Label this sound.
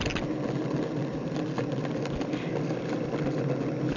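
motor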